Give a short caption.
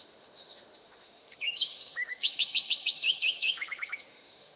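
Songbirds singing.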